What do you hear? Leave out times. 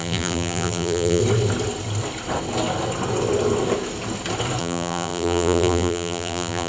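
Tap water running into a stainless steel sink while the basin is scrubbed with a cloth.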